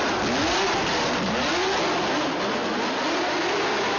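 BMW E30 drift car's engine revving up and down again and again as it slides, under a loud hiss of spinning tyres. Near the end the revs hold steady.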